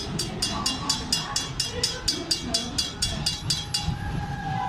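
Railroad crossing signal bell ringing in rapid, even strikes, about five a second, then stopping about three and a half seconds in as the train clears the crossing.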